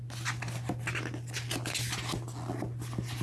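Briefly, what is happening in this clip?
Pages of a paperback graphic novel being handled and turned.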